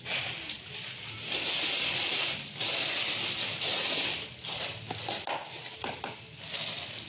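A plastic bag crinkling and rustling as it is handled, loudest in stretches during the first half, then a few sharp clicks and taps about four and a half to six seconds in.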